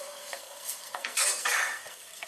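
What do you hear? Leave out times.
Hand work on a stopped antique engine's flywheel and shaft: irregular metal-on-metal clinks, a few ringing briefly, mixed with rubbing and scraping.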